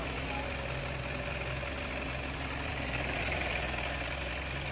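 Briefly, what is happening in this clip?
Highway pile driver's engine running steadily while its hydraulic hammer is worked from the control levers.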